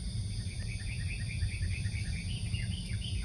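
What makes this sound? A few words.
bird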